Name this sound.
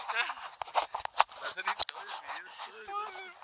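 fish splashing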